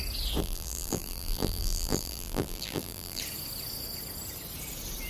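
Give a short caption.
Tropical jungle ambience: a steady high insect drone with scattered bird chirps.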